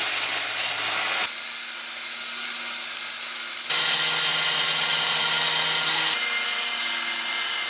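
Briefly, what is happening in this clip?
Bench belt grinder running with an oak handle's brass ferrule pressed against the sanding belt, a steady, rasping sanding noise that shifts abruptly in tone several times.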